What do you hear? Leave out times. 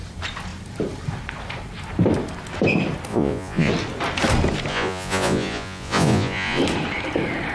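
Footsteps and a room door being opened and shut, heard as a series of knocks and thumps.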